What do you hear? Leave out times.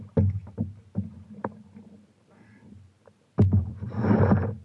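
A paddle knocking against a stand-up paddleboard, a few sharp clacks.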